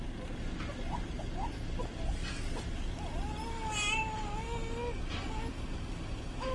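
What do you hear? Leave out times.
Steady low rumble of wind and vehicle noise, with a high, wavering pitched call over it.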